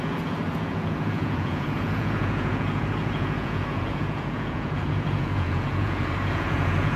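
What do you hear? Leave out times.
Air-cooled Deutz F4L912 four-cylinder diesel of an Otokar M-2000 minibus running steadily under way, heard from inside the cab.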